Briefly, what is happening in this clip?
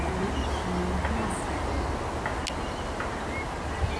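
Outdoor ambience of birds calling now and then over a low, steady rumble.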